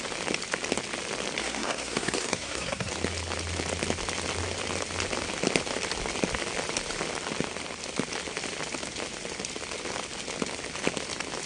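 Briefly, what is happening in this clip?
Steady rain falling on a surface, an even hiss dotted with many separate drop ticks.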